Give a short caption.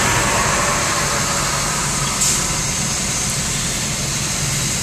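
Medical helicopter's turbine engines running on the ground: a steady high whine over a low hum.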